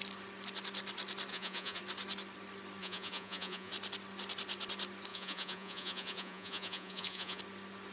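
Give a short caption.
Hand scraping and sanding on a small black bench-grinder housing part.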